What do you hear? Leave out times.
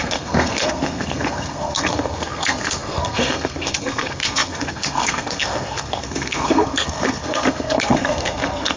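Dogs barking in the background over close eating sounds: crunching bites of crispy pork belly and chewing, with many sharp crackles throughout.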